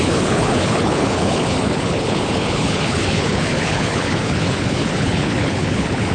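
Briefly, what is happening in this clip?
Creek water rushing steadily over bedrock cascades and through narrow rock chutes: a constant, full rush of white water.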